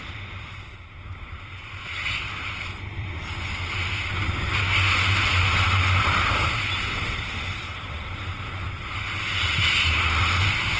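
Wind rushing over the microphone of a speed-wing pilot's camera in fast flight, a rough rumble that swells and eases, loudest about four and a half to six and a half seconds in and again near the end.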